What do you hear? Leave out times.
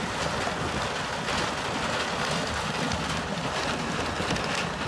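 Tractor-mounted stone crusher working: a dense, steady crackle and rattle of rock being broken up, over the rumble of the tractor driving it.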